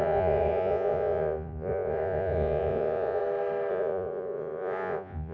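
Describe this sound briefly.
Virginia & Truckee steam locomotive approaching with a rumbling, chuffing run that grows louder.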